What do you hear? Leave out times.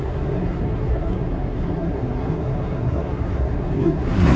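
Inside a moving SF Muni city bus: a steady drive and road rumble with a constant whine. Now and then the body knocks or rattles.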